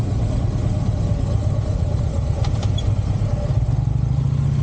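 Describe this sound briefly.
Harley-Davidson motorcycle's V-twin engine running with a steady low rumble while being ridden.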